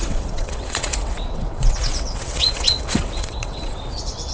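Jungle birds calling with short high whistles and a quick run of chirps near the end, over scattered crackles and snaps of dry leaves and twigs underfoot; a sharp snap about half a second in is the loudest sound.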